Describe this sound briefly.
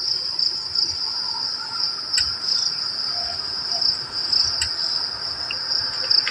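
Forest insects keeping up a steady, high-pitched shrill chorus, slightly pulsing.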